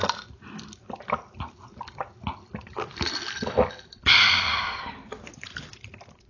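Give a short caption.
Green tea being drunk from a glass tumbler, close to the microphone: a run of sips and gulping swallows with small wet clicks.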